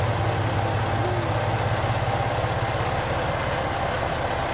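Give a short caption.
JR Shikoku 2000-series tilting diesel railcars standing with their diesel engines idling.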